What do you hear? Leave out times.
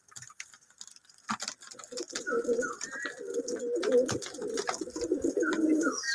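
Fantail pigeons cooing in a loft: long stretches of low, rolling coos broken by short pauses, with high falling chirps in between.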